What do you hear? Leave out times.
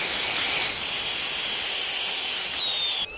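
Electric ducted fan of an RC Harrier jet model whining as it taxis, its pitch dipping and rising with the throttle across several short cuts.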